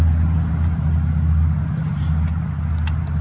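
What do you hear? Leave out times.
A few faint, sharp clicks of needle-nose pliers on a hose clamp and metal in a car's engine bay, over a steady low hum.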